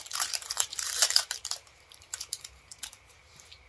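Candy wrapper crinkling as a pine nut caramel is unwrapped: a dense crackle for about the first two seconds, then only a few faint ticks.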